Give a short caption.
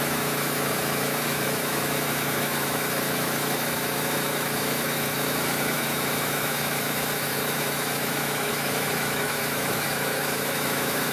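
Small engine of an all-terrain vehicle running steadily as it drives over snow, heard on board, with an even pitch and no change in loudness.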